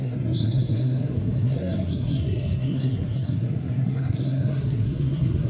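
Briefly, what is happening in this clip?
Birds chirping and twittering over a steady low hum.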